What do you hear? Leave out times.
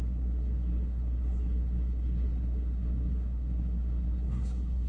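A steady electrical hum with a stack of overtones, unchanging throughout, with a few faint, scattered clicks and rustles.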